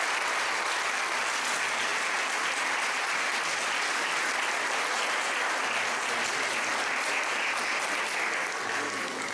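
Audience applauding: dense, steady clapping that eases a little near the end.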